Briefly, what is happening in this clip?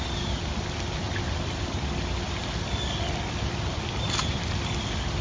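Outdoor background.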